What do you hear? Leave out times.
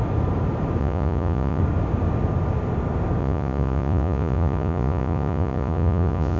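Steady low rumble of room tone in a large hall, with a faint steady hum and no distinct events.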